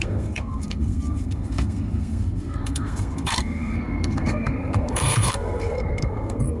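Light clicks and rattles of plastic and metal as the new multi-function switch is set in place and a bit is fitted to its mounting screw. Then a small power driver runs with a high whine, in a short spurt and then a longer run near the end, turning the screw in.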